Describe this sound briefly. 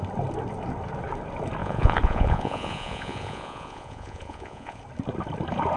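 Scuba diver breathing through a Mares regulator, heard underwater.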